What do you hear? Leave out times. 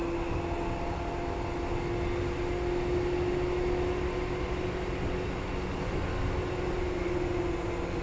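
Seibu 2000 series electric train running, heard from inside the car: a steady rumble of wheels on rail under the whine of the traction motors and gears.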